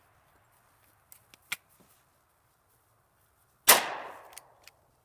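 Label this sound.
rifle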